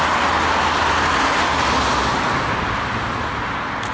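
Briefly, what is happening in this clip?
Low rumble of a moving vehicle.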